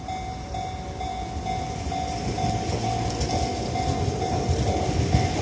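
Ohmi Railway 100 series electric train pulling out of the station, its wheel and motor rumble building as it gathers speed past the platform. A level-crossing warning bell rings about twice a second throughout.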